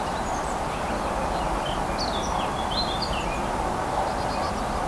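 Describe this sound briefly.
Outdoor ambience.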